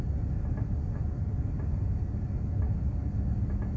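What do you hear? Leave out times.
Container ship under way at sea.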